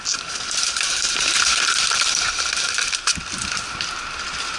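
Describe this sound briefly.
Irregular crunching and rattling clicks over a steady hiss: a player's footsteps and the gear he carries as he moves.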